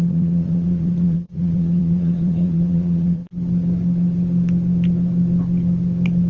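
A steady low hum that cuts out briefly twice. In the second half come a few faint light clicks as a small plastic cupcake-shaped piece is handled in the fingers.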